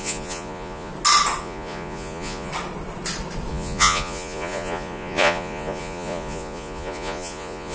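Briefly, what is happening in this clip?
Small irregular clicks and taps from a Campark ACT76 action camera being handled: fingers pressing its buttons and touching its plastic body.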